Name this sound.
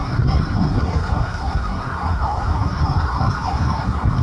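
siren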